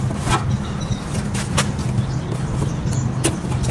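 Wheel speed sensor wire retainer clips on a brake line being popped open by hand: several faint, sharp clicks, the loudest about three and a half seconds in, over a low steady hum.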